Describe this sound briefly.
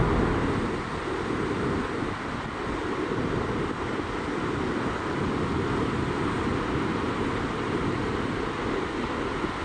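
Ocean surf breaking and washing in.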